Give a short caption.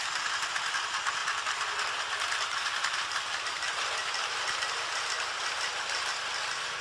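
Battery-powered Plarail toy trains running on plastic track.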